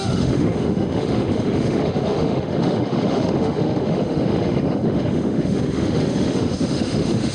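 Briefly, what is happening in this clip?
Align T-Rex 600 nitro RC helicopter's two-stroke glow engine and rotors running in flight.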